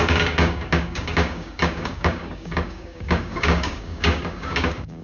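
Wire oven rack being scrubbed with a soapy sponge in quick back-and-forth strokes, about two to three a second; the scrubbing stops near the end.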